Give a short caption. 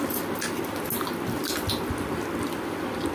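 Fingers squishing and mixing moist rice on a steel plate, with scattered sharp clicks against the metal, the loudest one late on.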